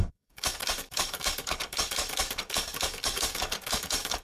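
Manual typewriter keys clacking in a quick, even run of keystrokes, one per letter, typing out a logo. A bell ding starts right at the end. The sound of the moving vehicle cuts off in the first moment.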